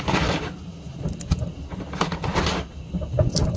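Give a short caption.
Irregular bursts of rustling and crinkling.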